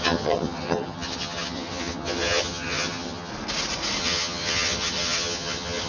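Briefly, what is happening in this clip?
Knife chopping sundae on a cutting board.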